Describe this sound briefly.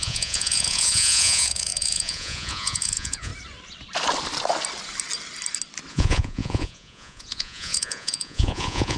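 Spinning reel being cranked, a dense run of fine gear clicks.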